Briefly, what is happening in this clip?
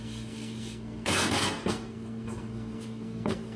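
Wooden rolling pin knocking and clacking on a plastic cutting board as pasta dough is rolled out.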